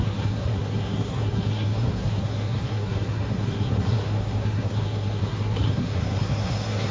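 Outdoor ambience: a steady low hum with a few short, faint bird chirps scattered through it.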